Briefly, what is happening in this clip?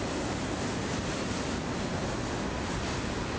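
Freight train of boxcars and autorack cars rolling past on the track, a steady noise of wheels on rail with no distinct clicks.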